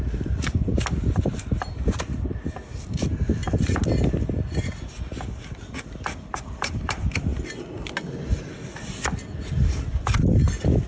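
Donkey hoof horn being pared with a large flat hoof-trimming blade pushed down against a wooden bench: a run of irregular crisp cutting and scraping strokes with sharp clicks, and one heavy thump near the end.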